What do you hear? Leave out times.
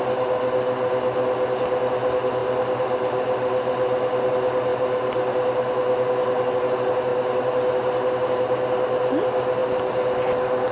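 A steady machine-like hum with a constant tone, unchanged throughout, and a few faint soft ticks here and there.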